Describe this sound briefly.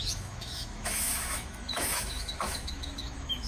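Small birds chirping and twittering throughout over a low outdoor rumble.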